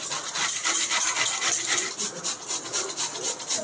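Raw beetroot being grated on a metal hand grater: a rasping scrape repeated in quick, even strokes, about four a second, that stops abruptly near the end.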